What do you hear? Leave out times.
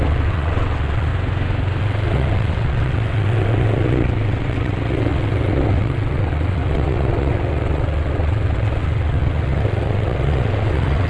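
Motor scooter engine running steadily at cruising speed, with wind and road noise, heard from the rider's own scooter.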